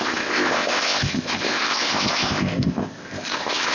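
A hooked striped bass splashing and thrashing at the water's surface in irregular surges, with a short lull about three seconds in.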